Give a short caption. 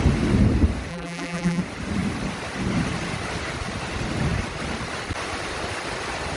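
Steady rain falling in strong wind.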